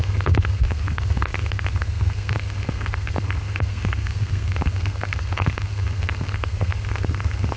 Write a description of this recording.
Hydrophone recording in ditch of frozen water